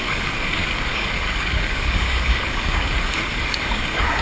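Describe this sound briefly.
Steady rush of water along the hull of a small homebuilt Skipjack sailboat under way in choppy water.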